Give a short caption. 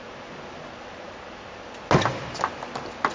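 Table tennis rally: the plastic ball clicks off the rackets and bounces on the table in quick, irregular succession.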